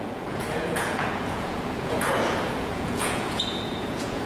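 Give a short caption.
Table tennis ball being struck back and forth: repeated sharp clicks of the ball hitting the paddles and bouncing on the table, in rallies with short pauses between.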